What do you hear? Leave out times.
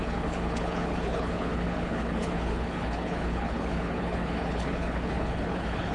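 A steady low hum over constant background noise, with a few faint clicks.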